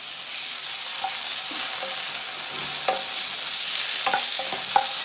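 Chopped tomatoes and masala paste sizzling in hot oil in a non-stick frying pan while being stirred, with a few sharp taps of the stirring utensil against the pan in the second half.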